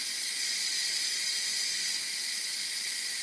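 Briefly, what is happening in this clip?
Steady hiss of steam venting from an electric pressure cooker's release valve during a quick pressure release, the pot still depressurizing before its float pin drops.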